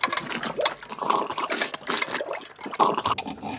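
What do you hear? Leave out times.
A person noisily slurping and gulping soup from a metal spoon and bowl: irregular wet sucking, splashing and dripping sounds with spoon clinks.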